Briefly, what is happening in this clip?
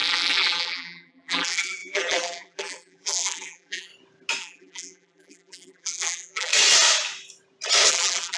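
Metal clattering and rattling in a string of short, irregular bursts: steel garage door opener rail sections and brackets being handled and fitted together on a concrete floor.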